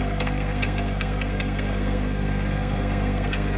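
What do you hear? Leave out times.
John Deere 1025R compact tractor's three-cylinder diesel running steadily, with a few light clicks from metal parts over the top.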